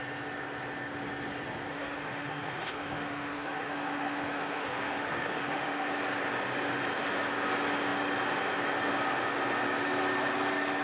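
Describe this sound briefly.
Diesel-hauled freight train on a tight mountain curve, its steel wheel flanges squealing against the rail in a steady high-pitched squeal over the running of the locomotives.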